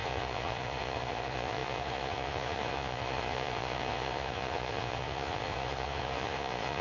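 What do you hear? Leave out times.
A motor running steadily: a loud, even drone with no change in pitch.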